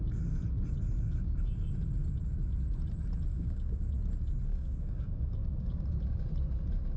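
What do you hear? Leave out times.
A car being driven.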